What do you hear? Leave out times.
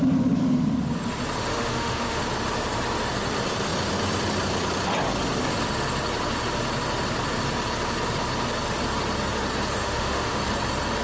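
Diesel engine of a Peterbilt 310 front-loader garbage truck running.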